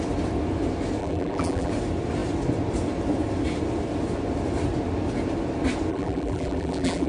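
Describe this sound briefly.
Cabin noise inside a Bombardier Flexity Outlook low-floor streetcar.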